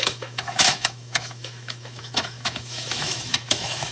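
Paper trimmer and cardstock being handled: a sharp plastic click about a second in, then scattered small clicks and paper rustling as the card is positioned on the trimmer for scoring.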